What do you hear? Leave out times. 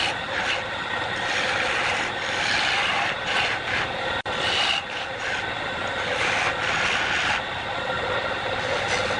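Hand-held turning tool cutting a spinning wooden blank on a wood lathe: a continuous scraping, rasping cut with a steady hum underneath.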